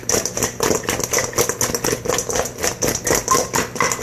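Sauced chicken wings being tossed in a stainless steel mixing bowl, tumbling and knocking against the metal in a quick, uneven run of rattling clicks, several a second.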